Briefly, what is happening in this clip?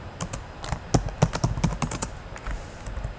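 Typing on a computer keyboard.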